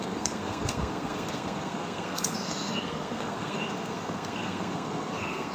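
Indian ringneck parakeet picking at a palm frond: a few faint clicks, and short, faint high chirps every second or so over a steady hiss.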